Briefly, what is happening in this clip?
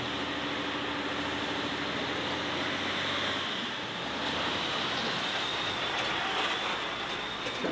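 Heavy Tatra off-road trucks' diesel engines running as they drive through mud and water.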